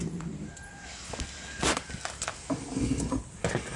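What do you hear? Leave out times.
A metal ladle clinking a few times against an aluminium pot and a plate while soup is served out, a few sharp clinks over a quiet background.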